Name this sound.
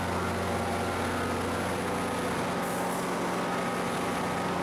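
diesel locomotive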